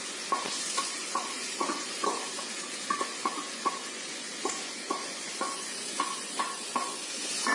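Onions sizzling in hot oil in a nonstick kadai while a wooden spatula knocks repeatedly against a steel bowl, about two to three sharp taps a second, scraping moong dal into the pan. Near the end the sizzling grows louder.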